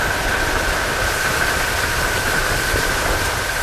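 Motorboat under way: a steady engine whine over the low rumble of wind on the microphone and rushing water.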